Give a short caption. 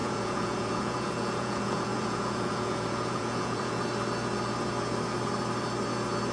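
Steady electrical hum, a buzz of several fixed tones over a faint hiss, with nothing else happening.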